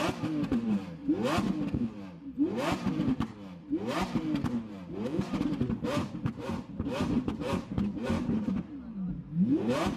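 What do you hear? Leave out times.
Lamborghini Aventador LP700-4's V12 engine revved repeatedly while standing still, quick throttle blips one after another, each rising and falling in pitch.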